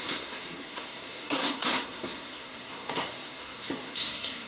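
Metal lid being lifted off a steamer pot: two clanks about one and a half seconds in, then a few lighter knocks and clinks.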